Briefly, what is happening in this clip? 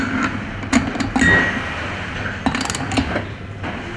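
Ratchet wrench and socket tightening the impeller nut of a centrifugal pump: scattered light metallic clicks and clinks.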